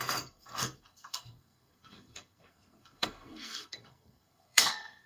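Handling noises: scattered clicks and knocks, and a sharp metal clink with a short ring about four and a half seconds in, as the heat gun's metal nozzles are set down on a plastic cutting mat.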